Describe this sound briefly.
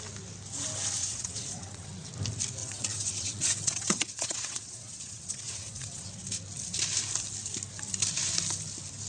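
Soaked slabs of charcoal ash crushed and crumbled by hand in a basin of water.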